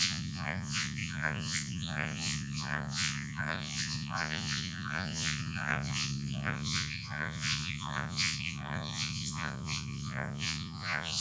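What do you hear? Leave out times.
Homemade 4-inch PVC hydraulic ram pump (hydram) running.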